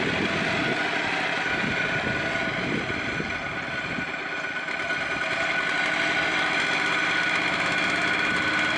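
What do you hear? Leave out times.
Kubota ZT155 single-cylinder diesel engine on a two-wheel walking tractor running under load, pulling a loaded trailer through mud. It runs with a steady knocking chug and a high whine.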